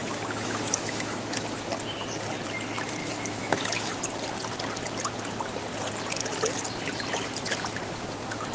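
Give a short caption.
Water lapping and trickling around a small boat on the river, with scattered light clicks and knocks.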